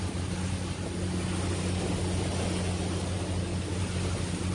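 Boat engine running with a steady low drone, under a constant rush of wind and water.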